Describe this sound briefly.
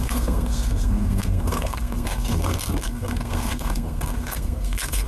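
Small objects being handled close to the microphone: scattered clicks and knocks, a few louder ones, over a steady low hum.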